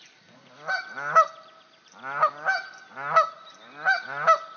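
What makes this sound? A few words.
goose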